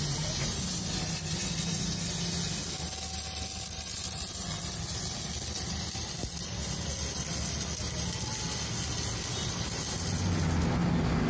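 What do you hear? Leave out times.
Electric arc welding on a steel truck wheel rim.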